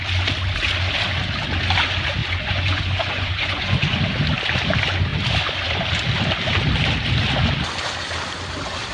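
Water splashing and gurgling along the hull of an Astus 20.2S trimaran sailing under spinnaker in 5–7 knots of wind, over a low steady rumble.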